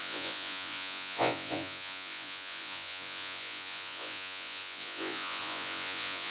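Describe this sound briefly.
Fried chicken pieces and peppers sizzling in oil and sauce in a nonstick wok over a gas flame, while a metal spatula knocks and scrapes against the pan as they are stirred.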